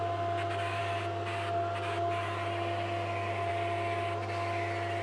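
Spray booth extraction fan running with a steady hum, under the air hiss of an electrostatic powder coating gun spraying powder onto a lawn mower deck.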